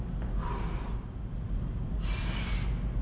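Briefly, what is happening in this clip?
A man's forceful breaths while straining through pull-ups.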